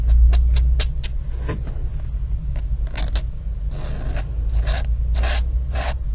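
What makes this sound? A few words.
dip pen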